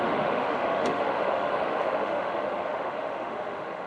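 Boeing 747 jet engines, a steady broad roar as the four-engined jumbo comes in to land, slowly fading.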